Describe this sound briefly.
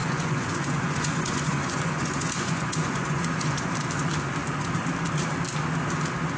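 Shredded chicken frying in a stainless steel pan, a steady sizzle full of fine crackles as a silicone spatula stirs it, over a steady low hum.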